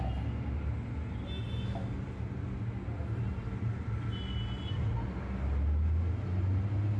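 Steady low rumbling hum in the background, swelling briefly about six seconds in, with two faint short high tones in the first part.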